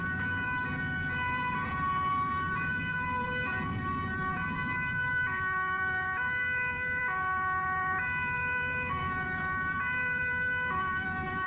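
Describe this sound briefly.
Two-tone sirens of several Dutch police cars sounding at once, stepping between high and low notes without pause, over the rumble of road traffic.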